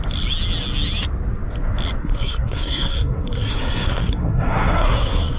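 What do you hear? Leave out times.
Fly reel's click-and-pawl drag ratcheting in spurts as line runs on and off the spool while a hooked steelhead is played on a 5-weight rod, over a steady low rumble.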